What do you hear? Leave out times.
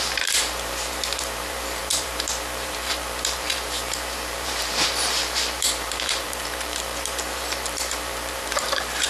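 Small nuts and screws clicking and tapping against a clear acrylic plate as they are threaded on by hand, with a few brief rustles of the hands. The clicks are scattered and irregular.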